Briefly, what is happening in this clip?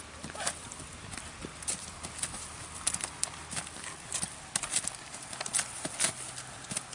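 Hoofbeats of a horse trotting on a dirt arena: a run of irregular soft thuds and clicks.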